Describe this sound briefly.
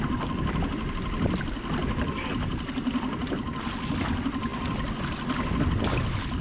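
Wind buffeting the microphone and choppy sea water lapping and sloshing against a fishing kayak.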